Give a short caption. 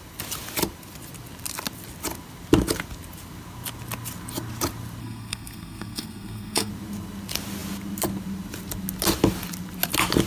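Hands kneading and stretching black butter slime, softened again with lotion, on a tabletop: scattered sticky clicks and crackles as the slime is pressed and pulled.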